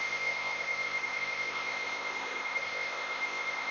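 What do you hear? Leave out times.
Cordless electric leaf blower spinning up with a rising whine and a rush of air.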